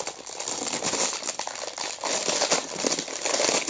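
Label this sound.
plastic packaging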